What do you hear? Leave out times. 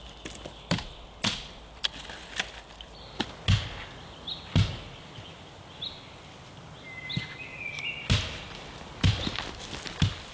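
Axe chopping wood: a series of sharp, irregularly spaced blows.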